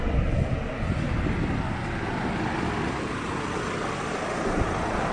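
Steady low rumble of a passing vehicle in city-street ambience.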